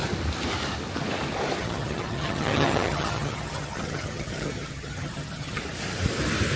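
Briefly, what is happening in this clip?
Small sea waves washing and splashing against a concrete seawall.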